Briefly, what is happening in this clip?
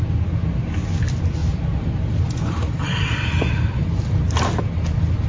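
Steady low hum throughout.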